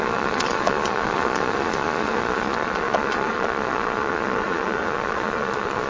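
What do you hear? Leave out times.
Car engine and road noise heard from inside the cabin while driving slowly, a steady hum with a couple of light ticks.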